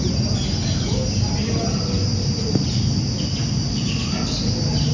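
Steady high-pitched insect drone over a low rumble, with faint voices in the background.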